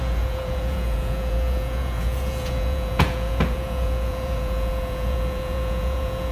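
MTR M-Train standing at an underground platform with its doors open, a steady low hum with a constant pitched whine. A sharp click or knock comes about three seconds in.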